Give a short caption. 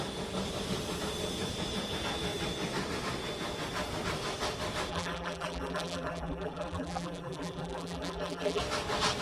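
A narrow-gauge Shay geared steam locomotive hauling open passenger cars up a grade, heard from aboard the train: steady running noise with steam hiss.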